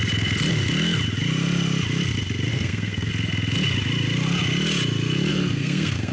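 Engine of a hand-built small motorcycle running, revved up and down several times, then settling back to idle near the end.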